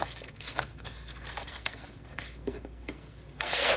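Pages of a disc-bound paper planner being handled and flipped: light paper rustles and small clicks, with a louder swish of pages turning near the end.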